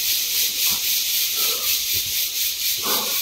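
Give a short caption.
A chorus of insects buzzing in a high, rapidly pulsing drone.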